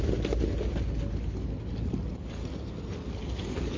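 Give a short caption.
A few vehicles driving slowly past.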